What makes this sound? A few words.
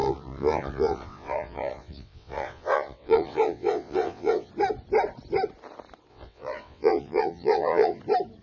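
dog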